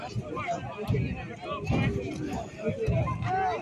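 Spectators' voices chattering and calling out over one another, with one sharper, louder sound about two seconds in.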